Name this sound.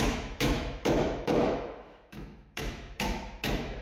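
hammer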